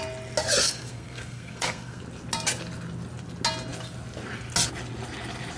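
A metal utensil stirring a saucy stir fry in a stainless steel wok: about half a dozen sharp clinks against the pan, some ringing briefly, over a low sizzle.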